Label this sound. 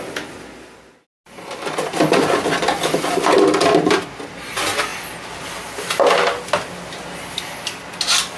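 cordless drill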